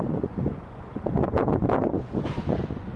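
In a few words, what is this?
wind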